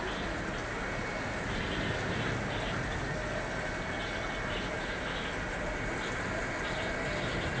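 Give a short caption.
Steady rush of running water from marine aquarium tanks, the kind made by their filtration and water circulation.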